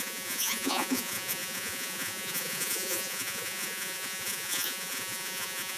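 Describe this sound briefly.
Vegetables simmering in a little water in a stainless steel pan, a steady bubbling hiss, with a few sharp clinks of a metal spoon against the pan.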